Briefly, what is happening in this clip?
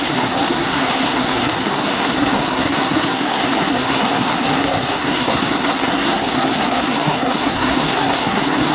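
Small waterfall on a forest stream pouring down a rock face and splashing onto the stones below.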